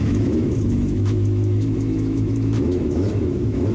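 2024 Kawasaki Ninja ZX-6R (636) inline-four engine running at idle through an Akrapovič full-system exhaust, loud and steady, its pitch lifting briefly a couple of times.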